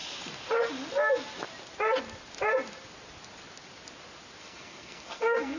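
A dog barking: six short barks in three pairs, with pauses between the pairs.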